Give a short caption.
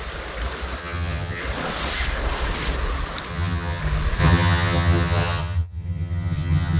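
Water sloshing and splashing at the edge of a river as a rope stringer of fish is drawn out of it, with several short splashes.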